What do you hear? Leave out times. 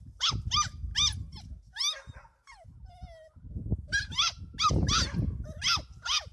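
Fox Terrier puppies yapping: clusters of rapid, short, high-pitched yips.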